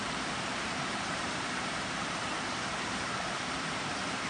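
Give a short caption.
Stream water splashing steadily over a small rock cascade.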